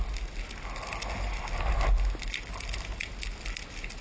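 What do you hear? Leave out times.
Underwater sound through an action-camera housing on a dive: a steady crackle of scattered clicks over a low water rumble.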